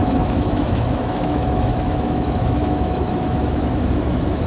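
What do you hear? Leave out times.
Machinery of a puffed-snack extrusion production line running: a steady mechanical hum with several constant tones.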